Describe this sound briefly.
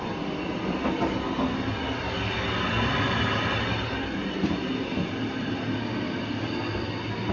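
Steady running rumble of a Bernina Express railway carriage, heard from inside.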